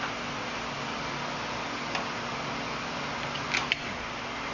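Steady hum of an electric motor running, with a couple of light clicks about two and four seconds in.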